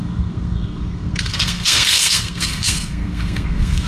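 A burst of rustling and clicking from about one and a half to three seconds in, loudest around the two-second mark: close handling noise as the tape measure is worked and carried up to the camera. A steady low hum sits underneath throughout.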